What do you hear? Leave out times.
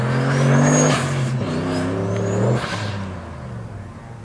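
Dodge Dakota pickup's engine revving up and falling off again and again as it is driven hard around tight cone turns, with short tyre squeals and scrubbing in the corners.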